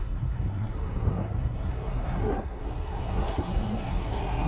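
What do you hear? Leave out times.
Wind rumbling on the microphone of a camera on a moving bicycle, steady and low, with scattered light clicks.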